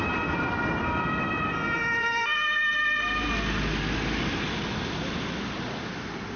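German ambulance's two-tone siren, stepping in pitch and then cutting off about three seconds in. The ambulance van's engine and tyres go on as it drives past and fades away.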